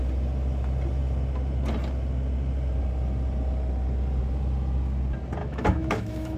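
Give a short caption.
Komatsu hydraulic excavator's diesel engine running steadily under load as it lifts a log with its grapple to free a pinched chainsaw, with a low hum, a steady hydraulic whine and a few knocks of the grapple against the log.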